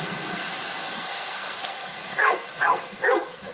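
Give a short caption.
A dog barking.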